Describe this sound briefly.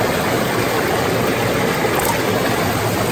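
Steady rush of water from a small rocky mountain stream running over riffles.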